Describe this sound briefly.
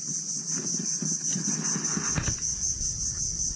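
Steady high-pitched insect chorus buzzing from the mangroves, with irregular low knocks and rumbling underneath.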